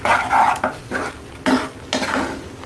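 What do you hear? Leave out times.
Wooden spoon stirring a thick salted-egg-yolk sauce in a nonstick wok, with irregular scrapes and light taps against the pan.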